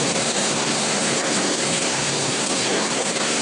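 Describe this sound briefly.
Hail and heavy rain pelting down: a dense, steady clatter of many small impacts, slowly growing louder.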